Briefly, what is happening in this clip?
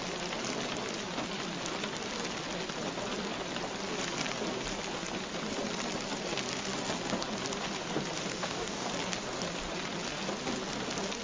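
Steady rain: a dense, even patter of drops with no break or change.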